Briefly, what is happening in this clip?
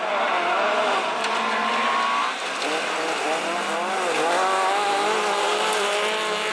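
Several dirt-track race cars running hard together, their engines revving up and down as the drivers accelerate and lift through the corners.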